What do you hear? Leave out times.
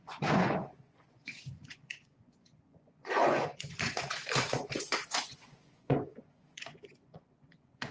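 Crinkly plastic wrapping on a box of hockey cards being handled and torn open, in several bursts of crackling with short pauses between them.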